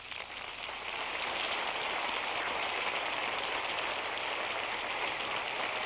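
Large church congregation applauding, swelling over the first second and then holding steady.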